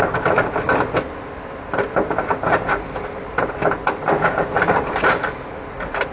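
Screwdriver turning screws out of a tape library's door panel: irregular runs of small clicks and scrapes, in several short bursts.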